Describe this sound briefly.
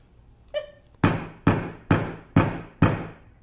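Metal meat mallet pounding a round steak on a plastic cutting board to tenderize it.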